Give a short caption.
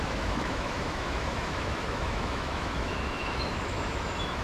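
Steady rush of a fast-flowing stream's current.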